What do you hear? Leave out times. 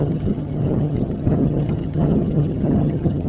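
Mountain bike tyres rolling fast over a gravel and dirt road, with the bike rattling over the rough surface and wind on the microphone.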